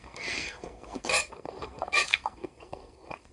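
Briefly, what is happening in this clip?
Close-miked eating: chewing.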